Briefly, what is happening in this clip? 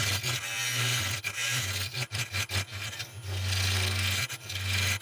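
Turning tool cutting across the face of a spinning wood-and-resin blank on a wood lathe.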